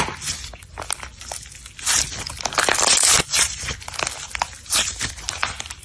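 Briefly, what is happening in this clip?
Hands pressing, poking and squeezing slime, making irregular wet pops, crackles and clicks that come in dense clusters.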